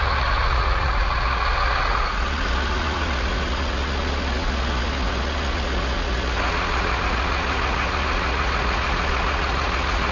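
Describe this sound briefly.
2000 Freightliner FL70 water truck's diesel engine idling steadily.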